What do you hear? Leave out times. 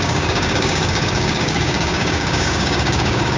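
A diesel engine running steadily.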